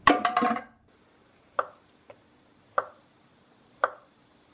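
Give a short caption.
Kitchen knife slicing a block of tofu on a wooden cutting board.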